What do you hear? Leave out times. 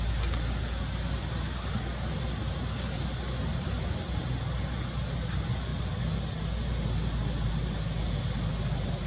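Insects keep up a steady high-pitched drone over a low background rumble.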